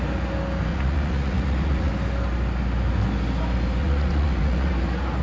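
Excavator's diesel engine running with a steady low rumble.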